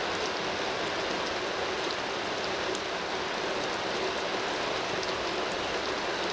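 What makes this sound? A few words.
rain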